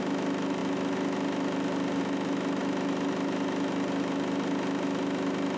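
Front-loading washing machine running a 60 °C wash cycle, giving off a steady hum.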